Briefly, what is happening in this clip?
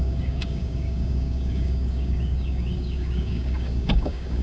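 Bass boat's bow-mounted trolling motor running: a steady low hum, with a few sharp knocks on the boat and birds chirping in the background.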